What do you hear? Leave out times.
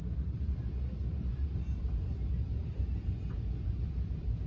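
Steady low rumble of an NJ Transit Multilevel passenger coach running along the track, heard from inside the car.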